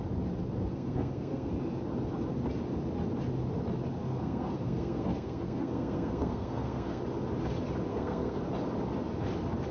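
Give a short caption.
Narrow-gauge railway carriage running on the rails.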